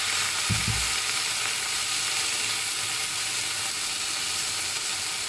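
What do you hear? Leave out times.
Garlic chive flowers and sausage sizzling hard in a hot frying pan after a splash of water, the hiss starting loud and slowly dying down. A wooden spatula knocks against the pan now and then while stirring.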